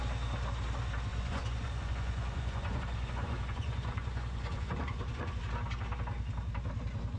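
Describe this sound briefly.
Vehicle engines running steadily with a low drone: a compact tractor's engine pulling a back blade that grades a dirt road, and the utility vehicle following close behind it.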